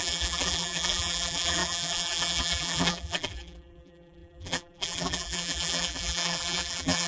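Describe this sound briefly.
MIG welder crackling and spitting as it welds the thin sheet steel of a car's rear floor pan.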